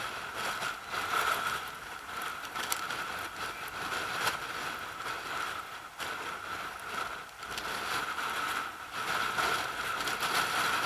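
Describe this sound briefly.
Rough sea surf breaking and washing over rocks, with wind on the microphone and a few sharp ticks.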